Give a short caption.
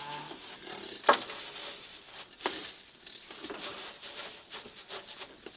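Dry wood shavings scattered by hand from a metal bucket, rustling and pattering as they land on the floor of a smokehouse pit.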